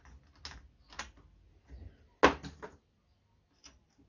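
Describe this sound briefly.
Irregular clicks and light metal knocks from a motorcycle front brake master cylinder and its alloy brake lever as they are handled and fitted together, with a spanner working at the lever pivot.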